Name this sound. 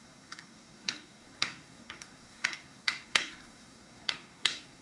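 screwdriver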